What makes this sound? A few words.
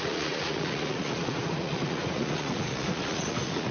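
train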